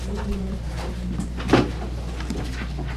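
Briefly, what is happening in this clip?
Sheets of paper handled and rustled close to a podium microphone.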